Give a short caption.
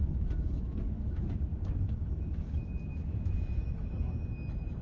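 A JR Shikoku 8000 series electric express train standing at a platform, giving a steady low hum and rumble.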